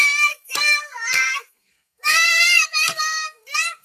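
A young boy singing a nursery rhyme in loud, drawn-out notes, with a few sharp knocks from beating on a plastic jerrycan like a drum. The singing breaks off briefly in the middle, then resumes.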